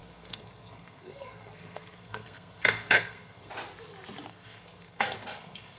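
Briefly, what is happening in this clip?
Perforated metal ladle stirring in an aluminium pot, scraping and knocking against its sides in irregular clicks.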